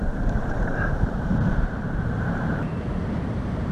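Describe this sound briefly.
Ocean surf and foaming whitewater rushing around a camera at the water's surface, with wind buffeting the microphone.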